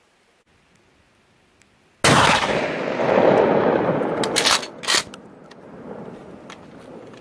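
A single 12-gauge shotgun blast from a Remington 870 pump-action firing a full-power 2¾-inch Winchester slug, about two seconds in, with a long rolling echo off the valley sides. About two and a half seconds later come two sharp clacks half a second apart: the pump being racked back and forward to chamber the next shell.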